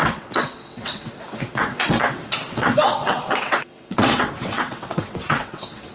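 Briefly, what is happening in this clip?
Table tennis rallies: the ball clicking sharply off the players' bats and bouncing on the table in quick, irregular exchanges, with short breaks between points.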